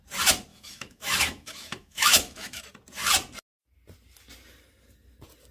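Round chainsaw file, 5.5 mm, drawn across the cutter tooth of a Stihl saw chain held in a file guide, sharpening the tooth. Four filing strokes about a second apart, then the sound stops suddenly about halfway through.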